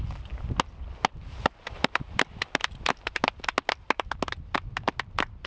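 A few people clapping by hand: sharp, uneven claps several times a second, starting about half a second in, with wind rumbling on the microphone at the start.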